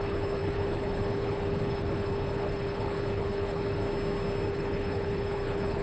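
Steady cockpit background of an Airbus A320neo parked with its engines not yet started: an even hiss of ventilation with a constant pitched electrical hum.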